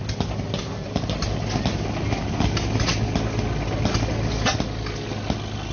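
Foos Jr. 6 hp single-cylinder hit-and-miss engine running, with irregular sharp clicks and pops over a steady low hum.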